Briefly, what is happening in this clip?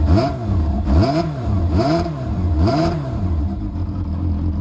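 Yamaha XJR400R's air-cooled inline-four breathing through a Yoshimura full exhaust with carbon silencer.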